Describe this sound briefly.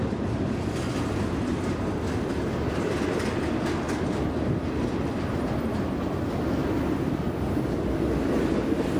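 Union Pacific double-stack intermodal freight train's cars rolling past, a steady noise of steel wheels running on the rails.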